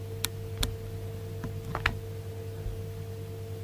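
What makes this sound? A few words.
room tone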